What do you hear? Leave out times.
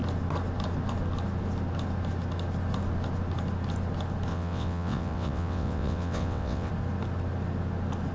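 Screwdriver driving small screws into a plastic switch box cover: scattered clicks and scrapes of the driver tip and screws, over a steady low hum.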